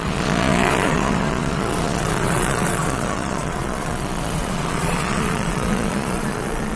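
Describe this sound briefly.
Motor vehicle engine noise.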